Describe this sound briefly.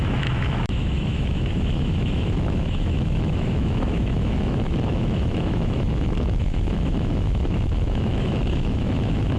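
Jet airliner engines running loud and steady, a dense rushing sound.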